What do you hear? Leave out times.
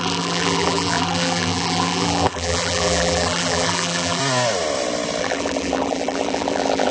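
Two-stroke chainsaw cutting into a large tree trunk, its engine note rising and dipping as the chain bites and bogs under load.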